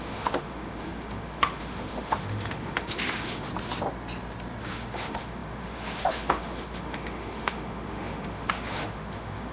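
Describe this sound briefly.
Pages of a large hardcover book with thick paper being turned by hand.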